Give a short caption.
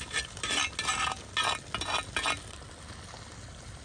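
A spatula scraping and knocking in a pan as beef roast is stirred together with fried shallots, over a sizzle of frying.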